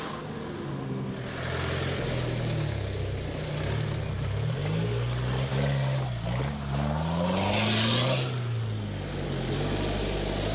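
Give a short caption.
Four-wheel-drive vehicle's engine revving up and dropping back again and again under changing throttle, as when working over off-road terrain.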